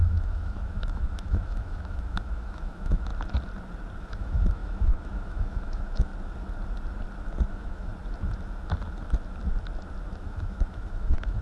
contact mics on a sheet of tiny ice left after flood on a frass
27 February 2019, ~16:00